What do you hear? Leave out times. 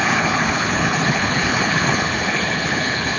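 SKPL's SN84 diesel multiple unit departing and running past, its engine droning under the rumble of the wheels on the rails.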